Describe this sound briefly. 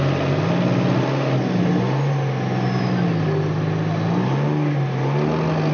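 Wheel loader's diesel engine revving up and down repeatedly, working under load while pushing a dead crawler dozer.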